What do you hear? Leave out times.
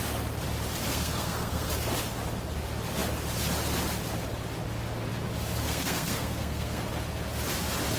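Boat engine running steadily under water rushing and splashing against the hull, with wind buffeting the microphone.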